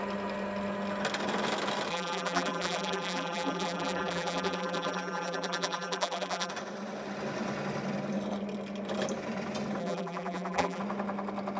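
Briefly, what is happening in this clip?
Benchtop drill press motor running with a steady hum while its bit bores out holes in a metal bracket.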